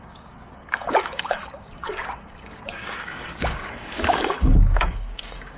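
A hooked chub splashing at the surface close to the bank as it is played on a float rod, in irregular splashes, with a heavy low thump about five seconds in.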